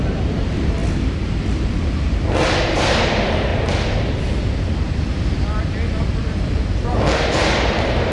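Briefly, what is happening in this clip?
Many car and truck engines running at once inside a large hall, a steady low rumble, as show vehicles drive out together.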